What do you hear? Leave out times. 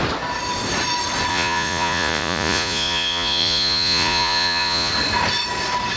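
Freight train of loaded flatcars rolling through a curve, its wheel flanges squealing in several steady high tones that come and go over the continuous rumble and clatter of the cars.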